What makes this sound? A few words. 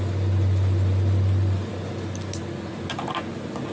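mechanical hum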